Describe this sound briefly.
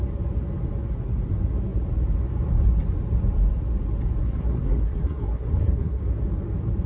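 Steady low rumble of tyre and engine noise inside a car's cabin as it cruises along a highway.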